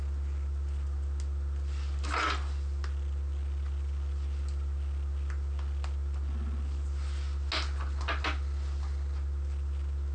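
Handling noises from a plastic Barbie doll being adjusted by hand: a short scuff about two and a half seconds in, then three small sharp clicks around seven and a half to eight and a half seconds in. A steady low hum runs underneath.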